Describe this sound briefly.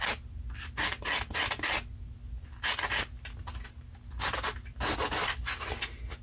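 Hand-sanding a small plastic model-kit part: quick back-and-forth rubbing strokes in short runs, with pauses between them.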